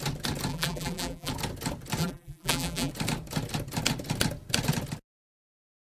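Typewriter typing: a fast, uneven run of key strikes with a brief pause a little over one and a half seconds in, stopping abruptly about four and a half seconds in.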